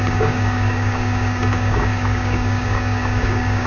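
Steady electrical hum from the recording setup, with a few faint clicks of a computer mouse.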